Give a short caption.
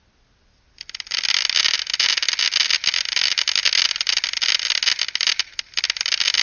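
Hop Kee "Love Out Loud" firework fountain giving off long spells of dense crackling, broken by short gaps, with a few brief piercing whistles between them.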